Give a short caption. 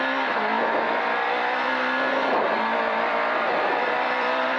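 Race car engine heard from inside the cabin, its revs rising and falling again and again as it is driven hard, with a steady high whine above it.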